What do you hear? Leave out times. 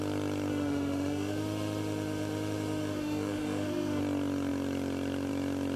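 Doodlebug mini bike's modified 212cc Predator single-cylinder engine, governor removed and fitted with a header, held at high revs through a stationary burnout.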